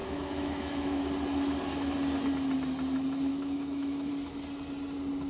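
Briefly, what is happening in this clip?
Liebherr 746 crawler dozer's diesel engine running steadily under load, with a slight waver in pitch.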